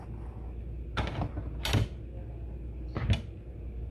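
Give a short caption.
Electric pressure cooker lid being twisted and lifted off: a series of about five plastic and metal clicks and clunks.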